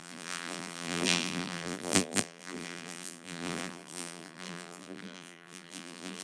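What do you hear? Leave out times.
Close rustling and rubbing handling noise.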